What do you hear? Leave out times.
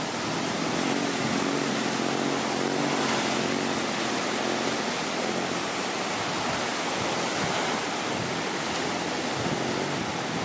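Surf washing and breaking along the shore, with wind buffeting the microphone.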